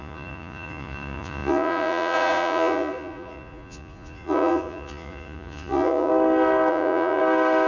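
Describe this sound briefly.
GE U23B diesel locomotive sounding its horn for the grade crossing in the long-long-short-long pattern.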